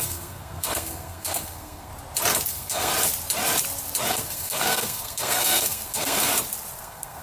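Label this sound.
winch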